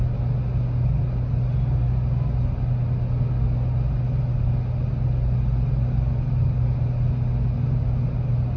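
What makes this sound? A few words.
machine hum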